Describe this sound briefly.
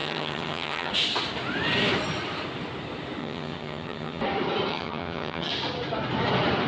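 Textile printing and fabric-handling machinery running.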